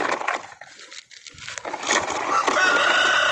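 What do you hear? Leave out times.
Plastic toy trucks scraping and rattling over gravel as they are pulled along.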